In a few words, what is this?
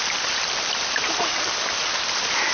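rain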